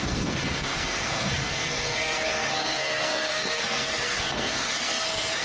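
Steady road and wind noise of a ride along a city street, with a faint steady hum and one sharp click a little over four seconds in.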